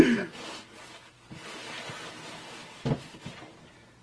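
A short laugh, then a soft gritty rustle for a second or two as homemade kinetic sand is squeezed and crumbled in the hands, with a brief thump about three seconds in.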